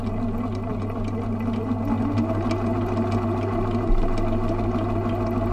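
Husqvarna Zig-Zag 1010 sewing machine running steadily while sewing zig-zag stitches through fabric: a motor hum with rapid, regular clicking from the needle mechanism.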